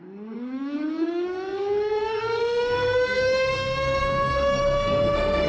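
Air-raid siren winding up from silence, one tone rising slowly in pitch over about six seconds, with a hiss building underneath it.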